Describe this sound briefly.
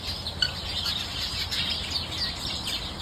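Birdsong ambience: small birds chirping, many short high chirps throughout, over a faint steady low hum.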